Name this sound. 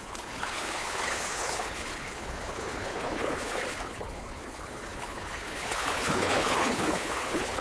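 sea waves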